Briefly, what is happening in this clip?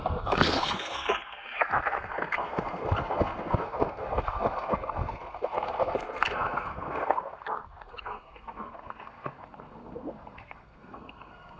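River water sloshing and splashing, with a gurgling flow.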